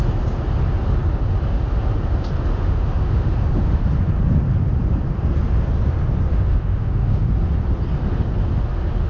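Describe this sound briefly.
Steady wind rumble on the microphone of a camera riding along on a moving bicycle.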